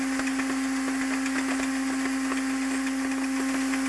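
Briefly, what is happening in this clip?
Rotary thread rolling machine running, rolling flutes into steel nails: a steady hum under a dense, rapid clicking rattle of nails, with a broad hiss.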